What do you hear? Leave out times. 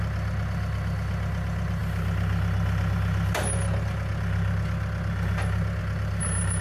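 Mahindra compact tractor's diesel engine running steadily at idle, with a few brief sharp knocks now and then.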